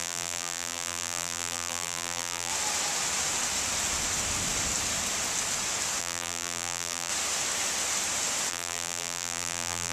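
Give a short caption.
Heavy rain falling steadily, a constant hiss, with a few low rumbles swelling and fading now and then.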